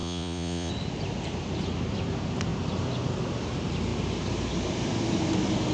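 Motorbike traffic on the road, a steady engine noise that grows louder as a bike approaches in the second half. A single sharp click near the end.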